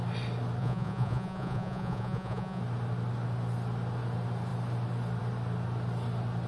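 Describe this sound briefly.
A steady low machine hum, like an electric motor running, holding the same level throughout, with a few faint light clicks and scrapes on top.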